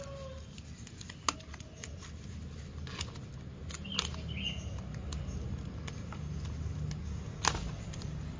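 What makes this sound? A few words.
rooster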